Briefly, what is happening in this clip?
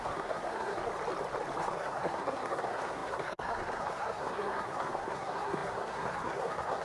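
Fast-flowing river water rushing, a steady even noise with no let-up.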